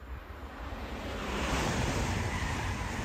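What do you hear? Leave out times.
A train passing by.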